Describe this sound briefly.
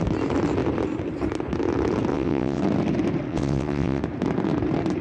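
Large aerial fireworks display going off in a dense, unbroken barrage of overlapping bangs and crackles.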